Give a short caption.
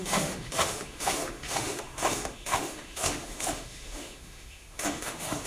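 Hand-milking a cow.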